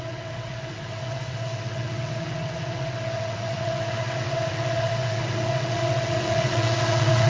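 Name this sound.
diesel locomotive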